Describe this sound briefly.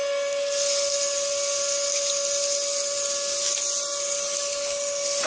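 Small electric gear motor whining steadily as it tilts a miniature tipper trolley, with a hiss of sand and small stones sliding out of the bed.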